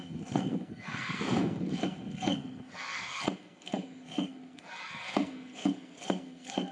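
A drum beaten steadily about twice a second for a cheer section, while a large group of children shouts a cheer in unison in three bursts, about a half, two and a half and four and a half seconds in.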